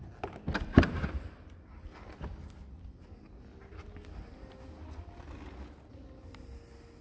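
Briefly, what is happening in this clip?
A Chevrolet Corvette Z06's driver door being opened.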